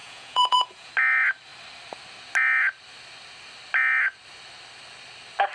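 A weather alert radio's speaker plays three short, identical buzzy data bursts about 1.4 seconds apart: the SAME end-of-message tones that close an Emergency Alert System broadcast. Just before them the radio gives two quick button beeps, and a further loud sound starts near the end.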